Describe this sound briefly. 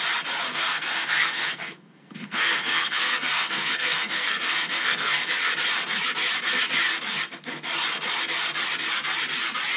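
Silicon carbide sharpening stone scrubbed back and forth on a flat lapping plate in a slurry of loose abrasive grit and water, a continuous gritty scraping. It breaks off a few times for a moment when the stone leaves the plate.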